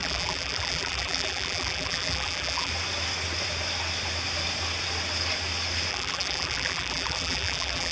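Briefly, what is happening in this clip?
Waterfall running down a rock cliff into a plunge pool: a steady, even rush of falling water that does not change.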